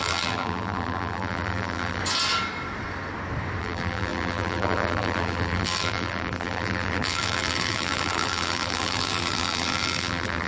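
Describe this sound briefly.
Komatsu PC228US LC excavator at work: its diesel engine runs with a steady low hum under hydraulic noise, while the bucket scrapes and clatters through stony ground.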